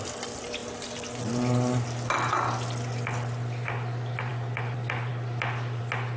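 Butter and breaded fish sizzling in a frying pan, then a low steady hum comes in. From about two seconds in, a chef's knife chops garlic cloves on a cutting board in a run of sharp taps, about two a second.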